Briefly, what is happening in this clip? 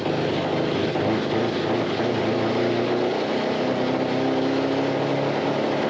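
Pickup truck engine running hard on a chassis dyno while spray paint is sprayed into its air intake as fuel.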